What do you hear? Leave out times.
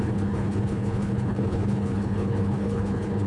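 Train running along the line, heard from inside the driver's cab: a steady low hum from the traction equipment over continuous rolling noise.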